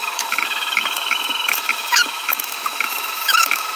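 Light clicks and taps of 3D-printed plastic parts being handled and fitted together, over a faint steady machine whine that briefly glides up and down in pitch twice, about two and three and a half seconds in.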